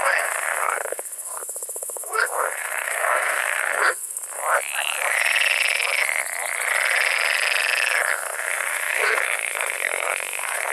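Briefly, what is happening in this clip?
Marsh ambience of many frogs croaking in chorus, with a steady high hiss above it. The chorus changes abruptly a few times.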